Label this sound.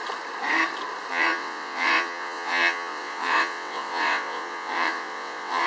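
duck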